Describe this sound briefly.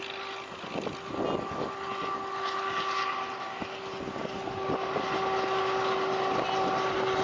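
Garib Rath Express passenger train hauled by a WDM3A diesel locomotive crossing a girder river bridge.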